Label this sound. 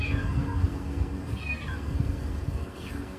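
animal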